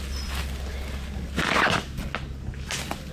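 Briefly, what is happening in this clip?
Footsteps through undergrowth and dead leaves: a few faint steps.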